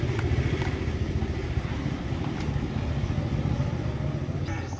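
A steady low engine rumble with a fine rapid flutter, like a motor vehicle running nearby. Over it come a few faint clicks as a small screwdriver turns a screw into a plastic toy's wheel mount.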